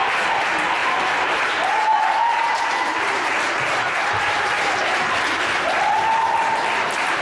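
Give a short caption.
Crowd applauding and cheering: a steady wash of clapping.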